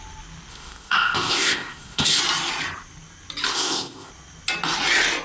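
A metal spoon stirs and scrapes a thick grated-carrot halwa mixture around a large metal karahi, in four rasping strokes starting about a second in. The milk in the mixture has cooked off, so it is nearly dry.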